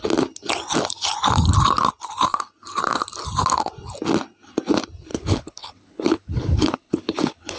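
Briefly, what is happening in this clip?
Crunching and chewing mouth sounds right against a lavalier microphone: quick, irregular clicks and smacks, with a few dull thumps.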